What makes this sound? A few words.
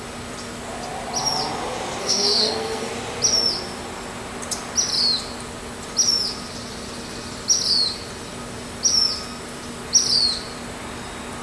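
bird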